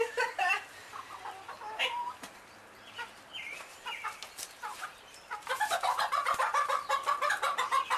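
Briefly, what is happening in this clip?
Hens clucking in short, scattered calls.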